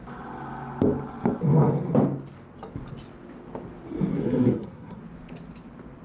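Kitchenware being handled: several sharp knocks and clatters, with a brief steady tone about half a second in.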